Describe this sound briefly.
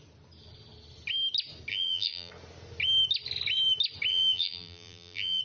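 Red-headed prenjak (a tailorbird) calling.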